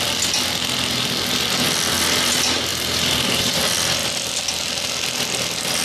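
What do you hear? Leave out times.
Automatic bag stitching machine running: a steady mechanical hum and rattle from its motor and sewing head, with short sharp clicks now and then.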